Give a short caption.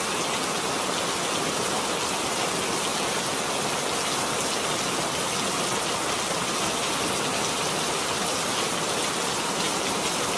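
Steady rain falling, an even hiss that does not let up.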